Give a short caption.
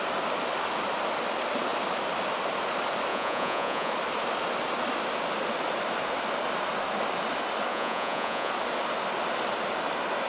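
Shallow river running fast over a stony bed: a steady rush of water.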